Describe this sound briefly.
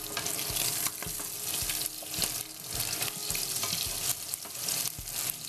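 Cubes of rib meat sizzling as they fry in oil in a frying pan, with a spatula scraping and knocking against the pan as they are stirred.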